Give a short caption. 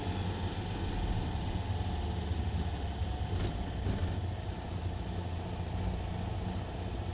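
The 425cc air-cooled flat-twin engine of a 1959 Citroën 2CV running steadily at low speed, heard from inside the small car's cabin.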